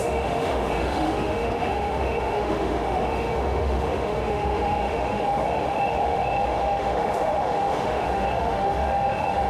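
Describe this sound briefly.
Ride noise of a MARTA rail car in motion, heard from inside the car: a steady rumble of wheels on rail with a steady whine and a few faint clicks.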